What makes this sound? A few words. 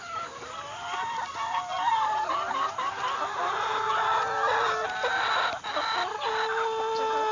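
chicken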